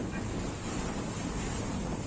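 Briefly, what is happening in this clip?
Storm wind buffeting the microphone and rough seas breaking over the deck of a half-submerged tugboat, with a steady low engine hum underneath.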